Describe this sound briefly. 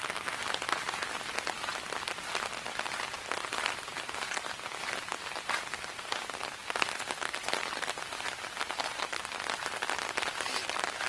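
Steady rain falling and pattering, a dense spread of small drop impacts close by.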